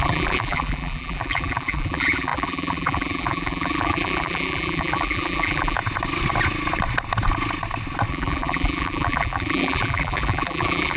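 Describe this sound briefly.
Yamaha YZ450F four-stroke single-cylinder engine heard from on the bike, its revs rising and falling as it rides along a rocky, muddy creek bed, with frequent knocks and rattles from the bike over rocks.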